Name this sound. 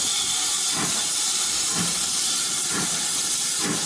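steam locomotive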